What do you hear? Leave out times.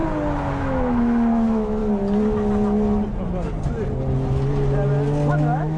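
Toyota JZX100 Chaser's straight-six revving hard through a drift, its pitch swinging up and down with the throttle, heard from inside the cabin.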